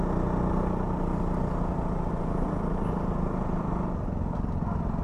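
Motorcycle engine running steadily under way, heard from the rider's seat, its note holding an even pitch.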